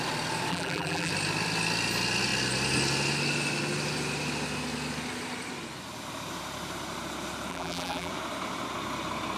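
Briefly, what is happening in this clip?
Mack LE garbage truck with an Amrep Octo side loader.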